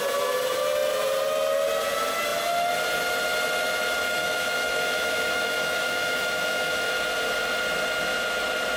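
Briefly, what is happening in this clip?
CNC lathe turning a metal part.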